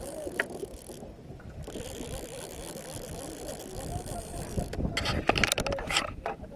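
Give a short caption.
A baitcasting fishing reel being cranked in as a fish is brought up, its gears whirring, over a steady low rumble, with faint voices in the background.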